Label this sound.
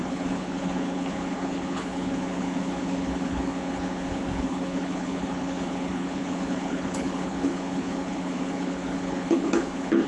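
hand tools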